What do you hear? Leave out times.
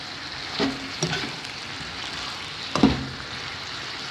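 Lamb liver with onions and peppers sizzling in oil and sauce in a non-stick wok while being stirred.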